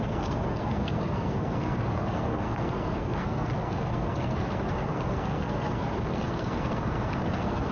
Under Langevin Bridge, Calgary, AB, Canada - Bow River
The river was partially frozen so like the idiot i am, i sat on the rocks and placed the recorder on the ice. Weird night river. Also, I thought someone was behind me the entire time I was there, but there were only geese.
Zoom H4N Recorder